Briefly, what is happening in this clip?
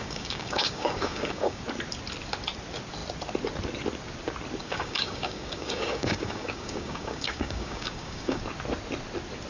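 Close-miked chewing and biting of pork hock kare-kare and rice: irregular sharp wet clicks and short mouth sounds.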